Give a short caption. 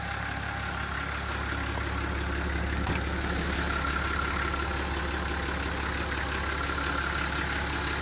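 Isuzu Journey minibus's TD42 4.2-litre six-cylinder diesel idling with a steady hum.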